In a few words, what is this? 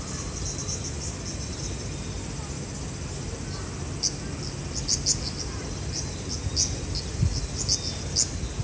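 insect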